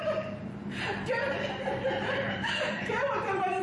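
A woman chuckling and laughing over talk in which no words can be made out.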